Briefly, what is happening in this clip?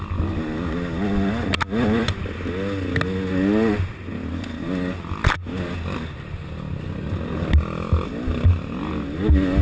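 Enduro dirt bike engine revving up and down over and over as the bike is ridden along a rough trail, with several sharp knocks from the bike hitting bumps.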